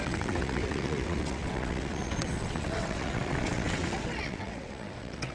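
Ambience of a busy pedestrian street: many passers-by talking indistinctly over a steady low rumble of city noise.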